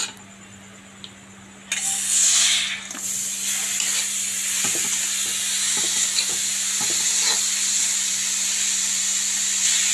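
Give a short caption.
Steel spatula stirring and scraping semolina in an iron kadhai, with many short clicks and scrapes of metal on the pan.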